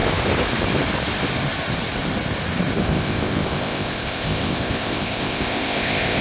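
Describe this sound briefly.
Heavy surf breaking on a beach, with wind blowing across the microphone.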